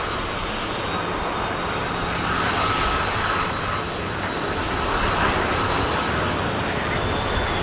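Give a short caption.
Airbus A330 airliner on final approach and landing.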